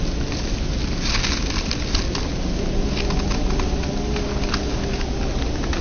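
Displaying male western capercaillie making a run of dry, irregular clicks, bunched together between about a half and two and a half seconds in and then spaced out.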